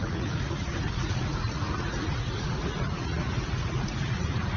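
High-pressure water jet from a burst pipe, giving a steady, loud rushing hiss.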